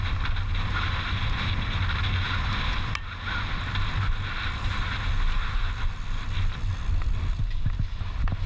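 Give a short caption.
Wind rushing over the microphone of a handlebar-mounted action camera as a mountain bike rides fast, with knobby tyres rolling on a dusty dirt road and scattered rattles and clicks from the bike.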